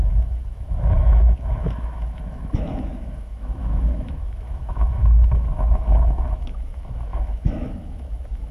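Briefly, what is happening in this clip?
Muffled underwater noise heard through a GoPro's waterproof housing: low rumbling surges of moving water with scattered knocks.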